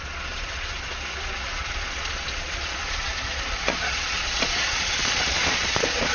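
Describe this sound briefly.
Sliced onions frying in oil in a frying pan, a faint sizzle that grows steadily louder.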